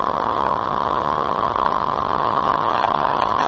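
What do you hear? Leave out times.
Steady rush of a stream flowing through a narrow rock gorge.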